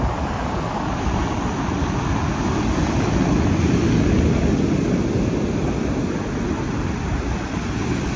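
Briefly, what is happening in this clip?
Ocean surf breaking and washing up a sandy beach, a steady rushing noise that swells and eases with the waves. The tone of the recording changes abruptly several times as the phone switches between its rear cameras.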